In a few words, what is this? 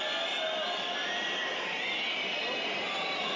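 crowd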